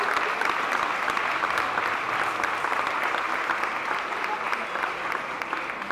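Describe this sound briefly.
Audience applauding.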